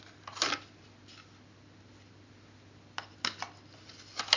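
A few faint, short clicks and light rustles, one cluster about half a second in and several more near the end, in a quiet small room.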